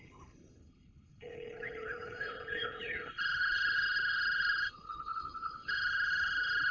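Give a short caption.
Birds chirping in short gliding calls.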